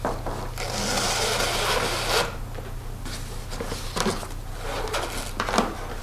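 Webbing strap drawn through a slot in a corrugated plastic swarm trap: a rasping slide lasting about a second and a half, then a few light knocks as the strap and box are handled.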